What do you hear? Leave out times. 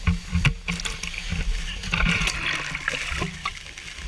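A person wading into a pool.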